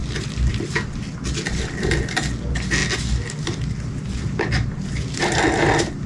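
Handling noise from an inline skate being turned over in gloved hands: scattered light clicks and knocks, with a longer rubbing sound about five seconds in.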